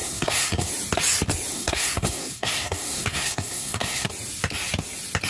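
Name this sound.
air pump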